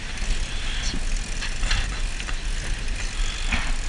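Fishing reel being wound in, its mechanism ticking faintly, over a steady low rumble.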